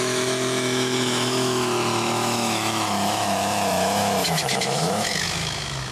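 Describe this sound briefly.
John Deere Light Limited Super Stock pulling tractor's engine run hard at a steady high pitch under the load of the sled.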